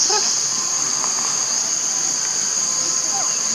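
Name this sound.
insects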